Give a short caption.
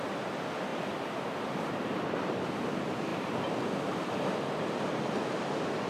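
Ocean surf at low tide washing onto a beach: a continuous rush of breaking waves. It swells gently in level rather than landing as single big crashes.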